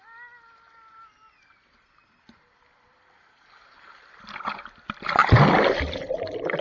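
Water rushing down a waterslide chute, growing louder as the rider reaches the exit, then a loud splash about five and a half seconds in as the rider plunges into the pool, followed by churning water with the camera underwater.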